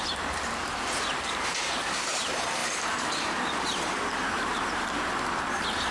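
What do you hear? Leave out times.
Outdoor ambience.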